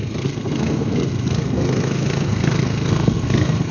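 A motor scooter's small engine running steadily while it is ridden along a paved road, with a haze of road noise over it.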